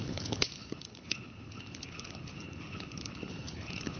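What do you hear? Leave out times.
Bonfire of stacked wood burning: sharp crackles and pops over a low, steady rumble of flames.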